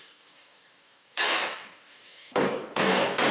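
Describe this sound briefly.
Hammer blows, metal on metal, driving a punch against a rusted-on rear axle bearing of a Razor Ground Force go-kart.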